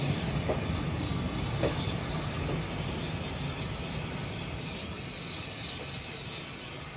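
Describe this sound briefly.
Passenger train running on the rails, heard from an open window of the coach: steady wheel-and-track noise with a few faint clicks, growing gradually quieter.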